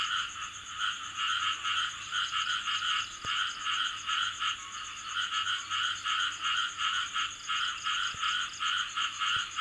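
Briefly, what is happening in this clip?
A chorus of many frogs calling in rapid, pulsing croaks that overlap almost without a break, with a steady high whine above them.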